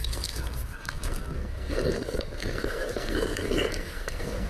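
Eggshell crackling and being picked off a boiled egg, then close-miked biting, sucking and chewing as the egg is eaten in the second half.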